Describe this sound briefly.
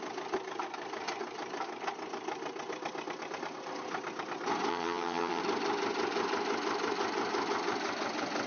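Small hatchback's engine running steadily at low revs, idling and creeping along at walking pace.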